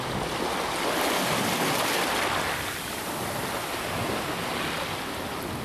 Lystis Beach, Viannos, Greece - Waves on pebbles on lystis
3 September, 10:34